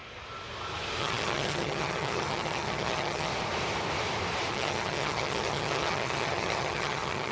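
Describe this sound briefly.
Tokaido Shinkansen bullet train passing straight through a station at high speed.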